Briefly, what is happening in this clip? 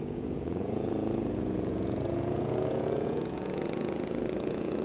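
Motorcycle engines in a riding group pulling away.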